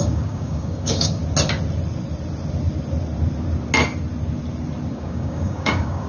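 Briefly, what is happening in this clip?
A metal fork clinking against the glass of a jar of pickled cucumbers as it digs in and lifts a cucumber out. Faint, sharp, irregular clinks.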